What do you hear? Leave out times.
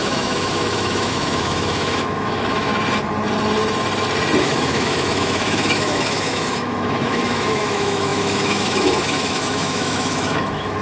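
Wood lathe spinning a wooden spindle while a hand-held turning chisel cuts into it: a steady scraping over the running lathe, with a few brief clicks.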